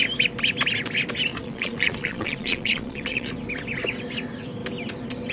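Ducklings in a brooder peeping rapidly and insistently, several short high peeps a second, over a faint steady low hum. The keeper takes the calling to mean they have drunk their water dry and want more.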